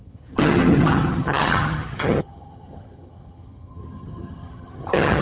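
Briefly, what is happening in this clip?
Table tennis rallies: the ball clicking off the bats and bouncing on the table in quick back-and-forth runs. There are three runs of strokes with short quieter gaps between them.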